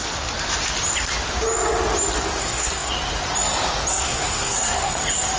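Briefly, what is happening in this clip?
A small bird calling.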